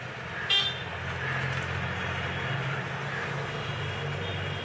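Steady low hum of road traffic, with a short high toot about a second in.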